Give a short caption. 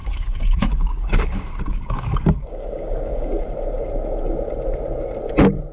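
Water sloshing and gurgling, with scattered sharp knocks and scrapes over a steady low rumble.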